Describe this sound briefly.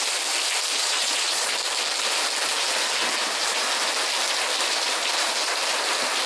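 Rain shower falling steadily on a concrete terrace and puddled ground: a dense, even hiss of many drops.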